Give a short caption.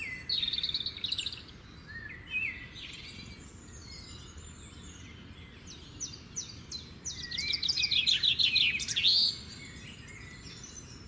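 Songbirds singing.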